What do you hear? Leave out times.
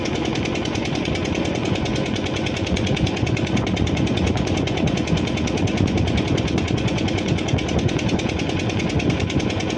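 Motorboat engine running steadily with a fast, even chugging.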